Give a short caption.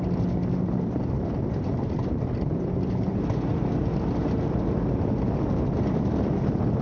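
1972 Ford Bronco off-road race truck's engine running hard under heavy road and wind noise, its revs rising and falling as it is driven.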